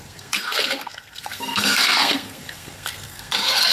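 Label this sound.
pouring water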